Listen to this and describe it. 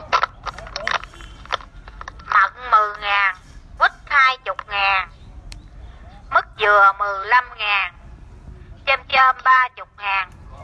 Speech > Solo speech
Woman sell fruit say 'Hồng 10 ngàn, huýt 20 ngàn, mít dừa 15 ngàn, chôm chôm 30 ngàn, xoài Thái 20 ngàn đây'. Record use iPhone 7 Plus smart phone 2025.12.31 08:11
business, female, fruit, sell, viet, voice, woman